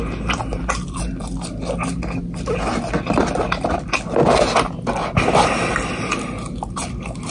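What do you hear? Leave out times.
A person chewing a Monte Cristo sandwich and fries close to the microphone, with irregular crunchy bites and mouth clicks.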